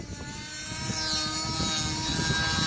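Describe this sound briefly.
TSA Infusion 600N Pro nitro RC helicopter's two-stroke glow engine and rotors running in flight. The pitch keeps swooping up and down as it is thrown through manoeuvres, with a couple of sharp drops and brief dips in loudness.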